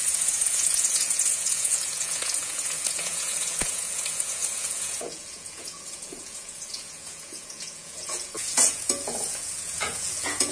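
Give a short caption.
Sliced onions going into hot oil in a pan.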